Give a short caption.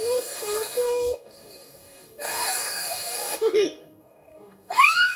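A child blowing hard through a straw into a bubble of slime: her breath hisses in two long puffs, with short pitched voice sounds between them.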